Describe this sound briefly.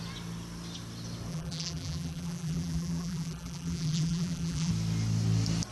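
Small birds chirping in short high calls throughout.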